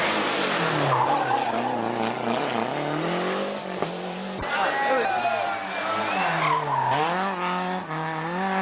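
Rally car engines revving hard as cars pass, the pitch climbing and dropping again and again as the drivers change gear and lift off.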